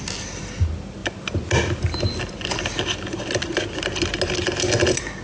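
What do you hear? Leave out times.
Small screwdriver working out the tiny screws of a hard disk drive's platter clamp: faint, irregular metal clicks, ticks and short scrapes of tool on screw head and clamp.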